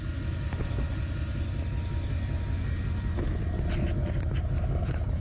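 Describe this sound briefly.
Pickup truck engine running steadily, with metal clicks and jingles from the trailer's gate latch, pin and chain being worked.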